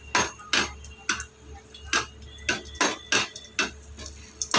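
Steel perforated skimmer spoon clicking and tapping against a frying pan while stirring cashews frying in oil, in about nine sharp, irregular knocks.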